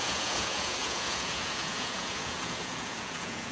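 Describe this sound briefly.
Lionel postwar O-gauge steam locomotive pulling passenger cars on tinplate three-rail track: a steady whir and rumble of the electric motor and wheels.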